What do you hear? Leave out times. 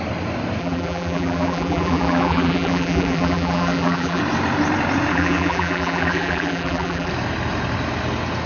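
Road traffic with buses.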